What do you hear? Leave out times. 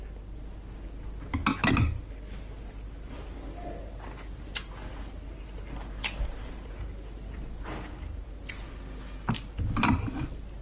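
Close-up eating sounds: chewing and wet, squelching hand-mixing of rice and curry, with scattered small clicks against a steel plate.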